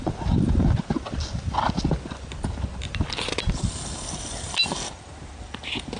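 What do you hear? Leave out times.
Hoofbeats of a horse cantering on sand footing.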